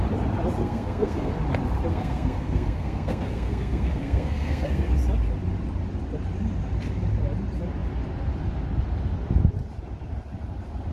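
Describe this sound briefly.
Outdoor background noise while walking.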